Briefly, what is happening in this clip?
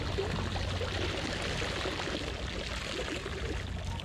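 Seawater splashing as a plastic bottle used as a live-bait container is dunked and handled in the shallows.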